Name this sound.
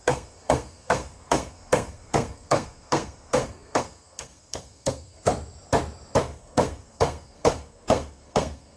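hammer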